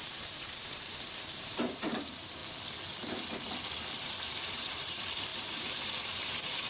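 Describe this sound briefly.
Chicken pieces cooking in tomato juice in a frying pan, giving off a steady, loud sizzling hiss.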